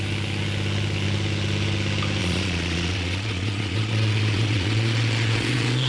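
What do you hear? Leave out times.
John Deere diesel farm tractor working under full load while pulling a weight-transfer sled.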